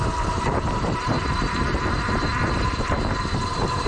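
Rad Power Bikes RadRunner e-bike in motion: loud wind rumble on the microphone and road noise, with a steady high whine from the hub motor that rises slightly in pitch.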